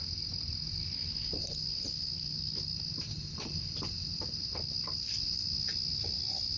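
Steady high-pitched drone of insects, with faint irregular crunches and clicks of a dog chewing a pig snout.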